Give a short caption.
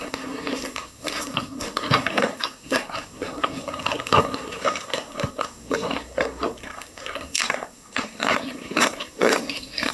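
Close-miked eating sounds: crunching bites of crispy deep-fried chicken coating and steady chewing, with irregular crackly crunches throughout.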